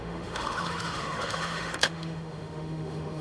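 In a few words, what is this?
fishing reel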